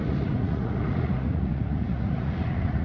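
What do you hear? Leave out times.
Jet airliner engines on the runway, a loud steady rumble.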